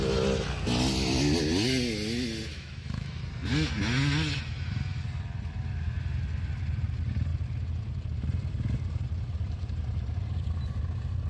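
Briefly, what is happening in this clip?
ATV engine working through a mud hole.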